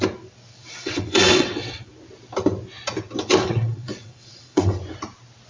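Hollow plastic knocks and rattles from Fluval 306 canister filter parts being handled and set in place during reassembly. There are several separate clunks, the loudest about one and a half seconds in and another about three and a half seconds in.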